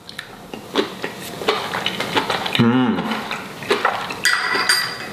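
Chewing a bite of crispy fried chicken, with scattered crunching clicks and a short appreciative "mm" hum about two and a half seconds in. A fork clinks against a small glass bowl near the end.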